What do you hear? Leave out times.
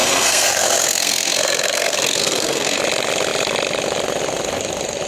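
Small single-cylinder four-stroke minibike engine running under way, its pitch rising and falling a few times as the throttle changes.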